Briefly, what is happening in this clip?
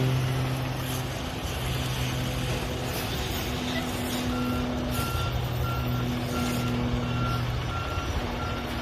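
Roll-off truck reversing slowly with its diesel engine running, the engine hum swelling and easing.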